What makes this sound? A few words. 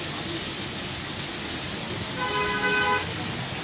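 car horn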